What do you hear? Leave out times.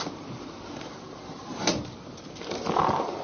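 Hands handling the power cord and earth wire on the back of a microwave oven: irregular light clicks, small knocks and rustles.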